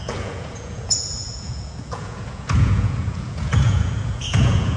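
Basketball bouncing on a hardwood gym floor, thumping about once a second and louder from about halfway in, with short high sneaker squeaks.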